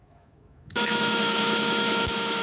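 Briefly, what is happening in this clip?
Small electric motor driving the pump of a homemade hydraulic press, whining as it pumps oil to push the ram down onto an aluminium can.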